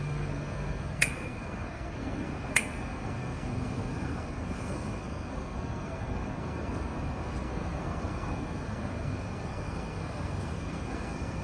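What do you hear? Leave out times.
Steady city street and traffic noise.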